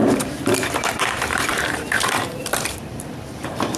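Rolls of adhesive tape being set down in a wooden box, knocking against the box and each other: a quick run of light clicks and taps over the first three seconds, then one more tap near the end.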